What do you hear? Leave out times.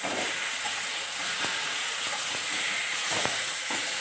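Sliced onions sizzling in hot oil in a wok, with a few sharp knocks of a spatula against the pan.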